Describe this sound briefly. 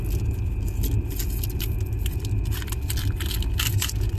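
Pokémon card packs being opened and cards handled.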